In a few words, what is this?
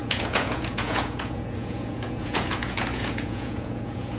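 chip bag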